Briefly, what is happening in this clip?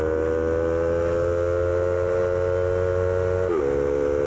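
Turbocharged dirt bike engine of a small go-kart under full throttle.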